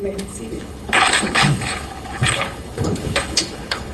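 Several people sitting back down at tables: chairs shifting and objects knocking on tabletops in an irregular run of clatters and clicks, the loudest about a second in, with faint murmuring voices.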